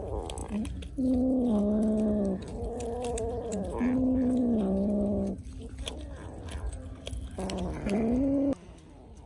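A cat making about five drawn-out, wavering meow-growls while eating raw fish, with small clicks between the calls.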